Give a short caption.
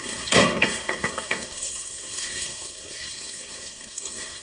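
Hand scooping and squeezing sticky jaggery-coated puffed rice in an iron kadai, a faint crackly rustle.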